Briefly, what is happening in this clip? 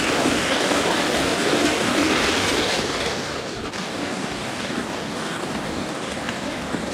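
Water gushing from a pipe outlet and splashing onto the ground.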